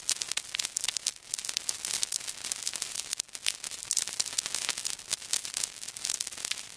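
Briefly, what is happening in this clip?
Crackling static: a dense run of clicks and pops over hiss, starting abruptly out of silence.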